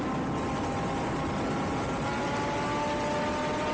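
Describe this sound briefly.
Motorcycle engine under way with heavy wind noise on the microphone.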